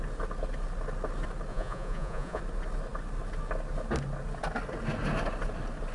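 Steady low drone of a moving car's engine and road noise, picked up inside the cabin by a dashcam, with scattered light clicks and rattles and two sharper clicks about four seconds in.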